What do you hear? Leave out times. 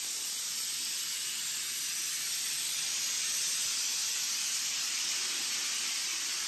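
Kaeser ASD 37 22 kW screw air compressor switching from idle to on load.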